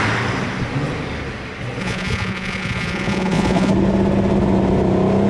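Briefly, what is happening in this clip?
Alcohol-burning Case IH light super stock pulling tractor running hard under load as it drags the weight-transfer sled.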